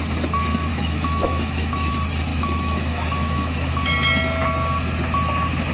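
Dump truck's diesel engine running heavily while the bed is raised to tip its load, with a backup alarm beeping evenly, about three beeps every two seconds. A short high whine sounds a little past halfway.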